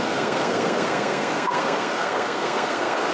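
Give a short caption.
Water ambience of waves or surf swelling and ebbing, opening with a heavy low hit.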